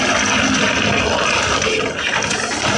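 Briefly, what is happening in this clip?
918-C wire stripping machine running with insulated cable being fed through its rollers and stripping blade: a steady mechanical hum and scraping noise.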